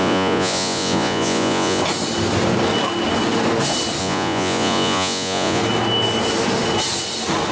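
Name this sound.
filling machine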